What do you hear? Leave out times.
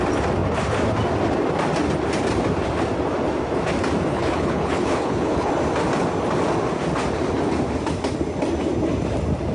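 Passenger train heard from aboard, running on jointed track: a steady rumble with the clatter of wheels over rail joints.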